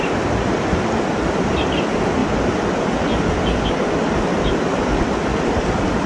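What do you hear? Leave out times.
Shallow river riffle: a steady rush of water flowing over rocks.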